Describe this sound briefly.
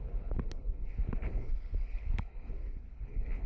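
Wind rushing and buffeting over a camera microphone in paramotor flight.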